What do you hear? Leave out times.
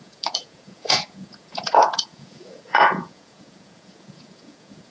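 Mouse clicks and the short wooden 'plop' of the Lichess move sound as chess moves are played online.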